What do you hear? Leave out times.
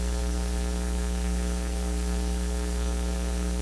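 Steady electrical mains hum, a low buzz with a ladder of overtones over faint hiss, unchanging throughout, with no other sound.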